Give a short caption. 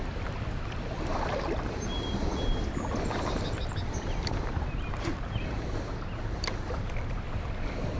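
Steady hiss of a shallow river's flowing water.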